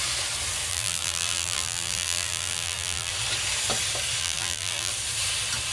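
Chicken pieces sizzling in a hot cast-iron wok while a spatula stirs and tosses them, with the spatula scraping the wok now and then.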